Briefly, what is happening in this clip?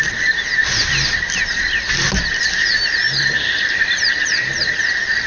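Chorus of frogs and insects.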